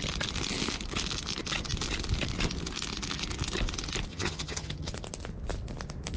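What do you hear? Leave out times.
Small campfire of dry twigs and sticks burning, crackling and snapping in a dense run of sharp pops over a steady low rumble.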